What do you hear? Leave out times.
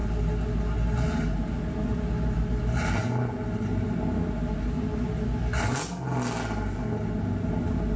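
1986 Camaro IROC-Z V8 running through headers, 3-inch pipe and a single Gibson MWA race muffler, with a steady deep exhaust rumble at idle.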